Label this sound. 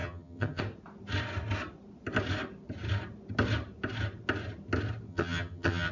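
chisel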